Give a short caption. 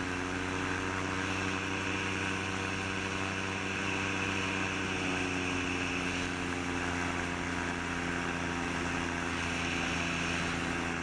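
Gyrocopter's Subaru EA-81 flat-four engine driving a Warp Drive propeller through an NSI gearbox, running steadily in cruise flight.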